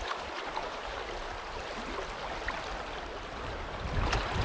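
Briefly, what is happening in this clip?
Kayak paddle strokes dipping and splashing in slow river water.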